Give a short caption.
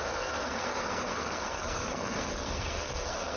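Outdoor ambience of insects, such as crickets or grasshoppers in a summer meadow, chirring as a steady high-pitched hiss over a low background rumble.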